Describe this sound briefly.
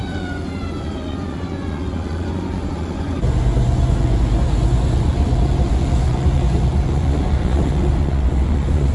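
Heavy military truck engine of a Pacific tractor running as it drives, a steady low hum that changes abruptly at several cuts.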